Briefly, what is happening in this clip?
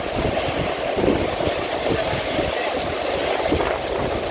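Stream water running steadily around the wader, with a low rumble of wind on the microphone.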